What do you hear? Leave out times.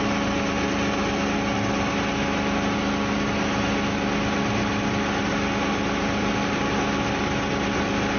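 Car engine idling steadily, an even hum that does not change. It is running with the radiator cap off and the coolant bleeder screw open, to purge trapped air from the cooling system after a top-up.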